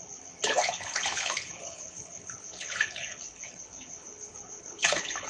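Water poured from a plastic jug into a small plastic cup and from the cup into a rice cooker's pot of rice and milk. The pours are faint and splashy: a longer one about half a second in, a short one near the middle and another near the end, over a faint steady high whine.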